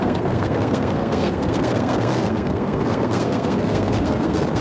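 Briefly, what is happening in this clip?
Strong wind buffeting the microphone: loud, steady rushing noise that gusts unevenly.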